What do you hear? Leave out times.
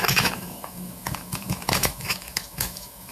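Handling noise from a camera tripod being repositioned: scattered scrapes, rustles and light knocks.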